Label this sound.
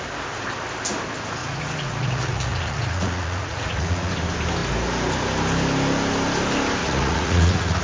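rain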